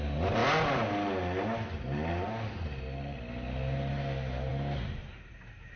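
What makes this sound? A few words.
rally car engine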